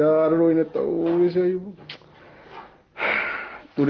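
A voice actor's voice making drawn-out, wordless voiced sounds for about two seconds. Near the end comes a short breathy rush of air, like a sigh or gasp.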